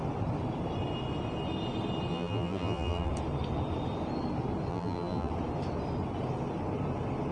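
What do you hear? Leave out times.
Steady low background rumble.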